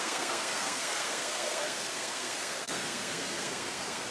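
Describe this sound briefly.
Waterfall pouring over a rock ledge into a pool.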